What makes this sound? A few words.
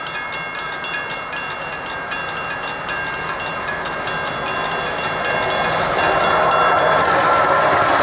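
steam train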